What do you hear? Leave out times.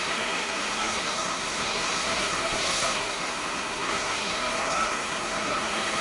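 Jet engines of an Airbus A320neo (A320-271N) running at a steady, unchanging pitch: an even jet roar with a continuous high whine over it.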